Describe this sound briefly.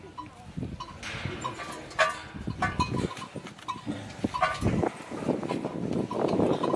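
Irregular knocks, clanks and rattles from a bull-riding bucking chute as a rider sets his grip in the bull rope on a bull.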